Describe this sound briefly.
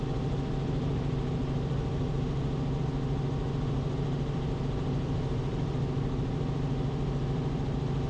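Robinson R44 helicopter in steady cruise flight, heard from inside the cockpit: engine and rotors make a constant drone with a strong low hum and an even rushing noise over it.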